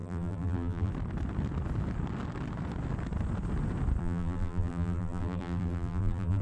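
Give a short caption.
Wind buffeting the microphone of a moving 100cc motorcycle: a steady low rumble with a constant crackle of small gusts, the bike's engine and road noise underneath.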